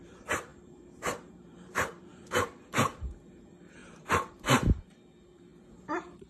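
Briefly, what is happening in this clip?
A dog barking, about ten short barks at irregular intervals.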